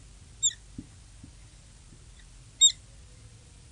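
Marker squeaking on a whiteboard during writing: two short high squeaks about two seconds apart, over near silence.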